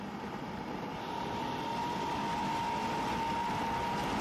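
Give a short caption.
Suzuki SV650N's V-twin engine running while riding, mixed with wind rushing over the microphone.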